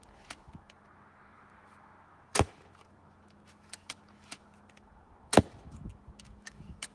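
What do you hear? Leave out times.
Cobra pistol crossbow being handled, cocked and shot: a run of sharp clicks and snaps.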